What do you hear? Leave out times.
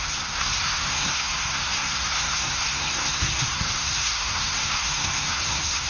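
Steady rushing and splashing of small fountain jets spouting into a pond.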